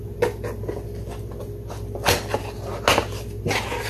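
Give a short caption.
Plastic wrapping crinkling and tearing as a t-shirt pack is opened.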